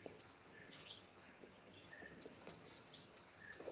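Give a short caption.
High, sharp chirps of blue-crowned hanging parrots (serindit).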